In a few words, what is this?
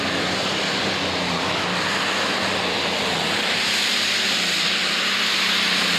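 pulling tractor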